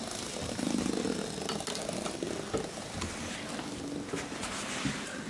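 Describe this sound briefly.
A small battery toy's motor buzzing steadily, with scattered clicks, knocks and rattles throughout.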